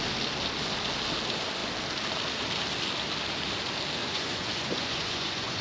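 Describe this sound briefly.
Fountain jet splashing back into a pond: a steady, even hiss of falling water.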